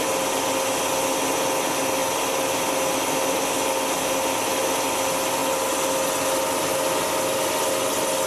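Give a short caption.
Miyano BND-34S CNC turning center running a program: a steady mechanical whir with steady whining tones from the spindle drive and machine.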